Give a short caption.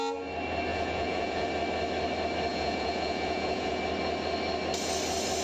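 A WDP4D diesel locomotive.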